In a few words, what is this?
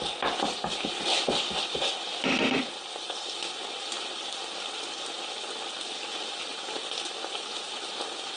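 frying pan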